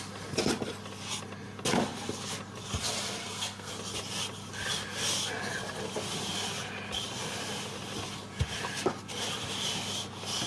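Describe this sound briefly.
Wooden rolling pin rolling yeast dough out on a floured work surface: repeated soft rubbing strokes, with a few sharp knocks.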